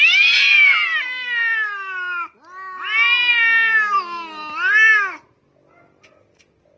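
Domestic cats yowling in a face-off, a hostile warning between rivals: a loud, drawn-out caterwaul that rises and then sinks, then a second long yowl ending in a short rise and fall, after which they go quiet.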